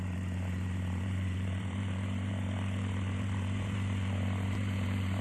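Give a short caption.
Pipistrel Virus SW light aircraft's Rotax 912 flat-four engine and propeller running at steady taxi power, a constant-pitched hum that grows slightly louder as the plane comes closer.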